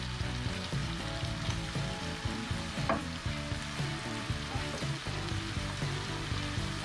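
Diced potato, sweet potato and mushroom adobo sizzling steadily in a cast-iron skillet over a gas flame as it simmers down. A wooden spatula scrapes and stirs through the pan at the start, and there is a single sharper click about two and a half seconds in.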